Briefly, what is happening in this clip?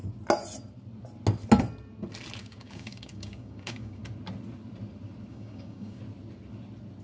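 Kitchen prep sounds over a steady low hum: a knife peeling a potato with small scraping ticks.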